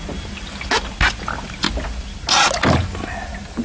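A few short knocks against an aluminum boat hull, then a short splash about two and a half seconds in as a large walleye is released over the side.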